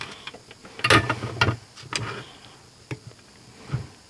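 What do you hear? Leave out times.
Desoldering a connector from a small circuit board.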